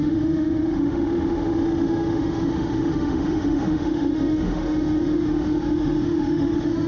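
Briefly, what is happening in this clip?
Twin engines of a Yamaha AR230 HO jet boat running at full throttle, a loud, steady engine drone with the rush of jet thrust and spray from the stern while the boat carves turns.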